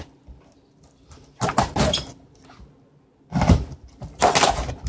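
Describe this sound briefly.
Gerber pocket knife slicing the packing tape on a cardboard shipping box, with the box being handled: a string of short scraping, ripping and rustling bursts with brief pauses between them.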